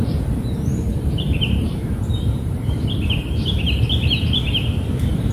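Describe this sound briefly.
Small birds chirping and twittering.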